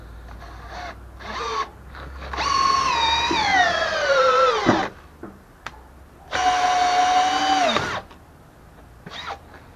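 Makita DHP481 18V cordless drill-driver driving a long SPAX wood screw into a timber block. The motor whine falls steadily in pitch as it slows under the load and then stops. A second, steadier run of about a second and a half follows, then a few short trigger blips.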